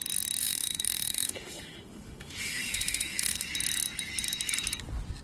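Spinning reel's drag clicking fast as a hooked sea trout pulls line off, in two runs: one stopping about one and a half seconds in, another from about three seconds to five.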